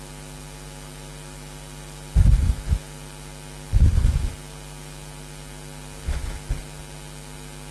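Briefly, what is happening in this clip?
Steady mains hum in a headset microphone, broken by about ten short, irregular puffs of breath blowing on the mic as a cyclist exhales while pedalling a spin bike.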